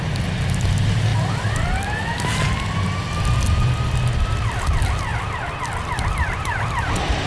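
Emergency vehicle siren winding up into a steady wail, then switching to a fast warbling yelp of about four cycles a second, over the low rumble of slow-moving traffic.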